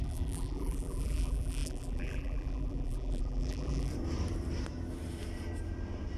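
Car driving at low speed, heard from inside the cabin: a steady low rumble of engine and road noise, with a single sharp click about four and a half seconds in.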